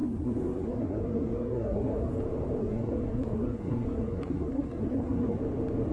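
Steady rumble and drone of a diesel-hauled passenger train, heard from aboard as it rolls slowly along a station platform.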